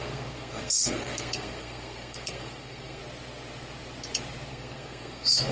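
A few sharp computer mouse clicks, the loudest about half a second in and a couple more near the end, over a low steady hum.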